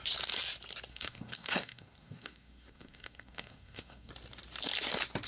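A trading-card pack wrapper being torn open and crinkled by hand: a burst of tearing and crackle at the start, a short rip a moment later, then a quieter pause and another burst of wrapper crinkling near the end.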